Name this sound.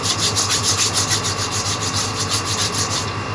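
paintbrush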